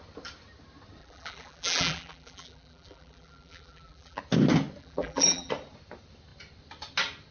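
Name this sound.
impact wrench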